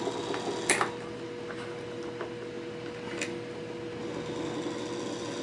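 Antique VoltAmp toy electric motor, cast iron with brass bearings and brushes, running with a steady hum. Two sharp clicks about a second in and a fainter one past the middle.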